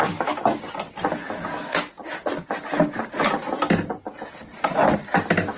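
Handling noise from work inside an opened iMac: scattered clicks, taps and scrapes of plastic and metal parts as hands pull and wiggle internal components and cables loose, with one sharper click about one and a half seconds in.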